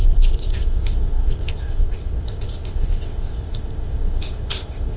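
A loud, steady low hum, with scattered faint clicks and crackles over it.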